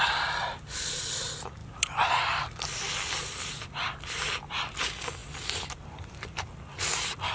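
Mouth sounds of a man biting and chewing small raw fish wrapped in a lettuce leaf: short noisy bursts about once a second, with a few sharp clicks between them.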